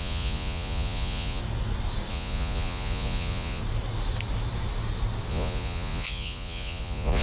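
Steady high-pitched drone of insects. A single sharp click comes about six seconds in, and a short whoosh of rod handling follows near the end.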